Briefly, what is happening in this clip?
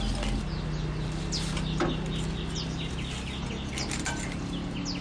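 Knife cutting and tearing dry straw and roots tangled around the shaft of a tractor rotary tiller, with scattered sharp clicks of metal against the steel tiller blades.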